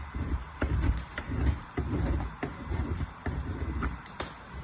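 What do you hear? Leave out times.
Soap being grated on a metal box grater.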